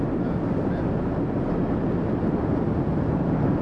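Steady rumble of a boat engine mixed with wind buffeting the microphone and the wash of water.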